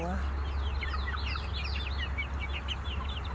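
Young chickens peeping and clucking as they feed from a pan of chick starter: many short, high, falling cheeps through the middle, over a steady low rumble.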